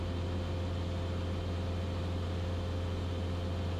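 Cessna 172S's four-cylinder Lycoming IO-360 engine and propeller droning steadily in cruise flight, heard inside the cabin: a strong low hum with a fainter steady higher tone above it.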